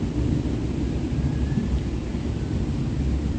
Sound effects > Natural elements and explosions
THUN-Samsung Galaxy Smartphone, MCU Thunder Booms, Rumbles Nicholas Judy TDC
Thunder booms and rumbles.
boom, Phone-recording, rumble, thunder